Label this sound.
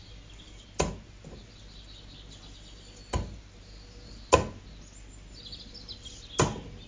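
fruit dropping into pot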